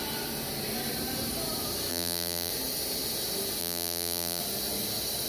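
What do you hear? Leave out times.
CNC vertical machining centre milling a worm screw from polyethylene on its rotary axis, spindle turning at about 3000 rpm with flood coolant spraying on the cutter: a steady, high-pitched whine and hiss of spindle, cutting and coolant.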